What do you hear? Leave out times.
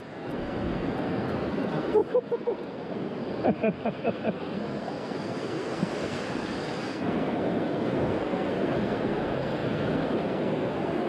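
Creek rapids: fast, shallow water rushing steadily over rocks, loud and close.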